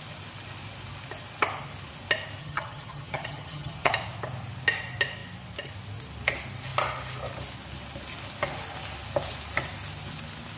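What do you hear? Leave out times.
Chopped onion sizzling in hot oil in a non-stick wok with garlic and ginger. About a dozen irregular sharp knocks come from utensils against the plate and pan as the onion is scraped in and stirred with a wooden spoon. A steady low hum runs underneath.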